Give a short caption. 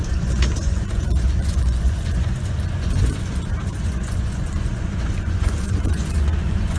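Safari four-wheel-drive vehicle driving along a dirt track, heard from inside the cabin: a steady low engine and road rumble with occasional rattles and knocks from the body.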